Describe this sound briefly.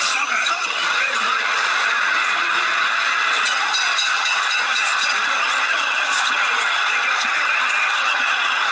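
Boxing arena crowd noise: a steady din of many spectators' voices throughout, with no single voice standing out.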